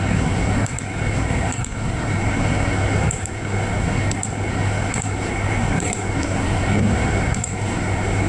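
Computer mouse clicking: sharp clicks, mostly in quick pairs, about once a second, over a steady low hum.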